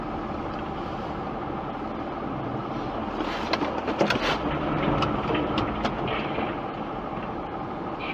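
Steady road and engine rumble of a moving car, heard inside the car's cabin, with a run of sharp clicks between about three and six seconds in.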